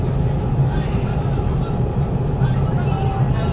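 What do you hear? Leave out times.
Inside a light-rail train, a steady low rumble as the train draws in and stands at the platform.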